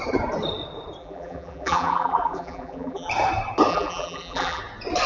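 Badminton play in a large, echoing hall: scattered sharp racket hits on shuttlecocks, a few seconds apart, with brief high shoe squeaks on the court floor.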